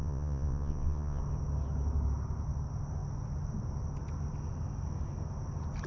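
Insects trilling steadily in a thin, continuous high band, likely crickets, over a louder steady low rumble; a few faint clicks near the end.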